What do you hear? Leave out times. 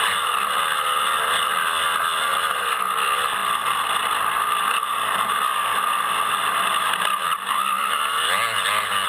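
Dirt bike engines racing, revving up and down continuously, with several engines overlapping.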